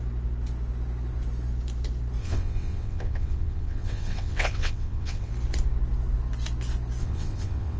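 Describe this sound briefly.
Trading cards and a clear plastic sleeve being handled, with scattered light clicks and crinkles as a card is slipped into the sleeve, over a steady low hum.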